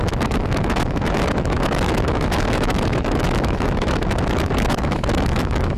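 Loud, gusty wind buffeting the microphone of a camera held out of a moving train's window, over the low rumble of the passenger train running at speed.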